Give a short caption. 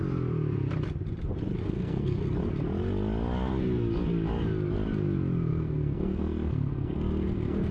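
Small gas dirt bike engine running as it is ridden, its pitch climbing and dropping several times as the throttle is opened and eased off.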